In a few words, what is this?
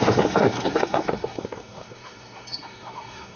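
horse hooves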